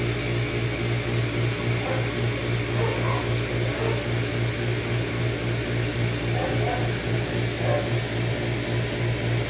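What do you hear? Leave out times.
A steady low machine hum, like a fan or appliance running, with faint short sounds coming and going above it.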